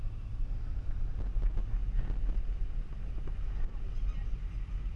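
Wind buffeting an action-camera microphone in a steady low rumble, with scattered knocks and rattles from a mountain bike riding over a dirt track.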